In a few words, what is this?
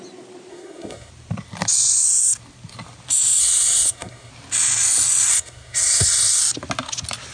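cockroach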